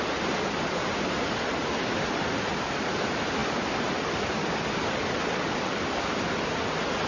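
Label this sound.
waterfall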